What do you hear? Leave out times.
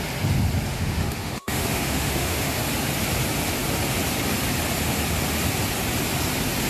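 Steady rushing noise of a waterfall in full flow, swollen with rain.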